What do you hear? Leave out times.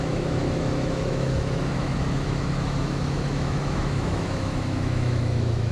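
Kawasaki Z650's parallel-twin engine running under way.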